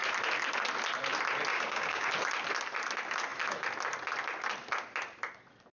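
Audience applauding, the clapping thinning out to a few last claps and stopping about five and a half seconds in.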